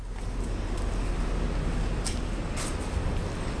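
Steady rush of traffic noise and wind in an open parking garage, coming up about half a second in, with two brief hissing scuffs near the middle.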